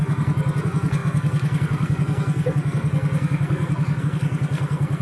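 Small motor scooter engine idling with a steady, rapid pulse.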